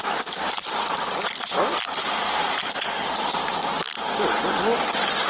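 Clothing rubbing against a body-worn camera, with several sharp clicks and metal jingling as handcuffs are brought out and readied.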